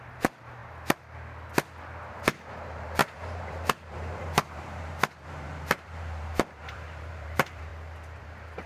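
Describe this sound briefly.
A carpet beater whacking a large stuffed floor cushion lying on a wooden table.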